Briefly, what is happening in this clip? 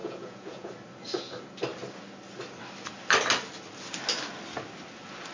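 Irregular small clicks, knocks and clatters of a top-loading washing machine being taken apart by hand, as plastic parts and tools are handled.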